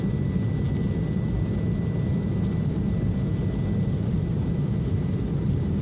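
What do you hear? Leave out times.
Cabin noise of an Embraer E170 jet at takeoff thrust on its takeoff roll: loud steady turbofan noise with runway rumble and a faint high tone.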